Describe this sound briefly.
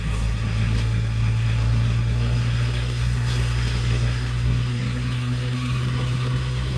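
Off-road 4x4's engine running steadily under load.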